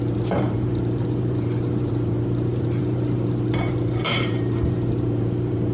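Metal fork and knife clinking against a plate while cutting food: two sharp clinks, one about half a second in and a louder one past three and a half seconds in, over a steady low hum.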